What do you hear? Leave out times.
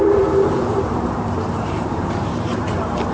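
A train horn sounding two sustained blasts of a few steady notes together.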